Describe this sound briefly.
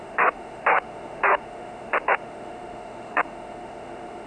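Aircraft radio squelch.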